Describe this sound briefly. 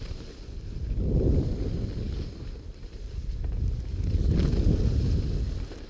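Wind rushing over the camera microphone during a downhill ski run, with the skis sliding over snow.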